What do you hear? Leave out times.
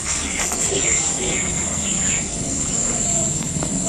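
Steady high chirring of crickets, with a few faint clicks as an Alexandrine parakeet's beak picks at seeds in a plastic bowl.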